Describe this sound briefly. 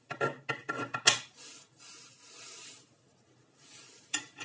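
Parts of a homemade wooden bar clamp being handled and fitted together: wooden blocks knocking and sliding on a wooden workbench, and a steel threaded rod turned by its wooden handle, rubbing and scraping.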